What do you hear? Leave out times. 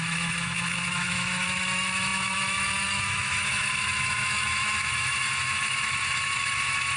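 IAME Leopard 125cc two-stroke kart engine accelerating hard out of a corner.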